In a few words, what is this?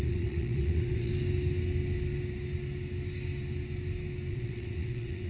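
drone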